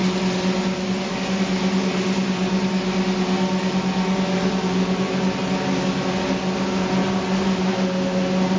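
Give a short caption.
Chilli powder grinding plant running: the pulverizer mill and its blower give a loud, steady drone with a strong low hum.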